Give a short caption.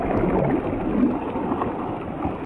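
Sea water splashing and sloshing around a kayak's bow.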